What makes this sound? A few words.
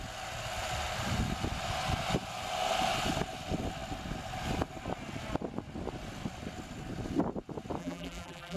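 car engine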